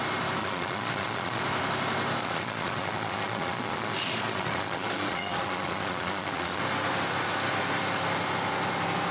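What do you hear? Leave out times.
Fire rescue truck's diesel engine running steadily, heard from inside the cab.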